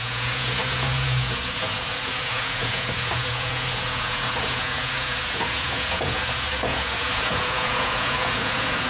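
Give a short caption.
Pork pieces sizzling as they fry in oil in a large stainless-steel stockpot, stirred with a wooden spoon that knocks against the pot now and then.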